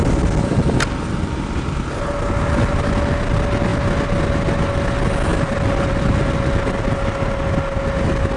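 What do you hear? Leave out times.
Motorcycle riding at road speed, heard from the rider's helmet: a constant rush of wind over a steady engine tone that slowly sags in pitch.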